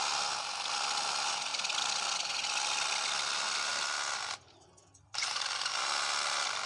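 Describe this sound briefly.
DeWalt DCH072 cordless rotary hammer drilling into a masonry wall with a large bit.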